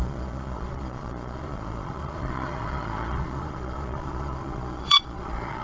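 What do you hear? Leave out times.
Automatic car wash machine running.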